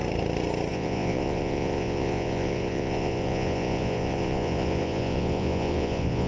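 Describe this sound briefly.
Go-kart's small engine heard from on board, running continuously, its pitch rising and falling with the throttle through the lap.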